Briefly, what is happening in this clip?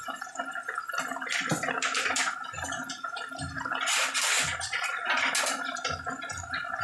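Pork humba simmering in dark sauce in a stainless steel pot: irregular bubbling and popping, with a few louder pops, over a steady low hum.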